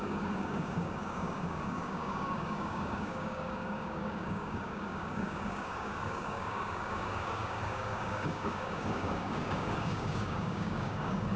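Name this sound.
tram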